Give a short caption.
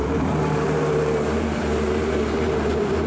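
Hyundai Robex excavator's diesel engine running steadily while it works.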